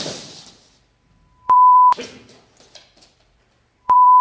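Broadcast test tone over colour bars: a steady pure beep near 1 kHz sounding twice, each about half a second long and about two and a half seconds apart. A fading hiss follows each beep.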